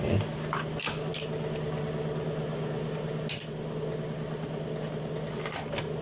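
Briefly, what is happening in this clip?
Scattered clicks and snaps of the plastic back cover of a Changhong LED TV as it is pried and pulled off its clips, about a dozen irregular clicks, over a faint steady hum.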